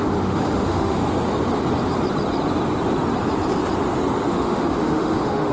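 Steady outdoor hum of distant road traffic, with faint high chirps now and then.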